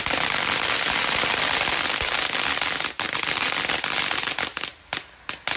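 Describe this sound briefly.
Consumer fireworks crackling and popping in a rapid, dense stream of sharp cracks, with brief lulls.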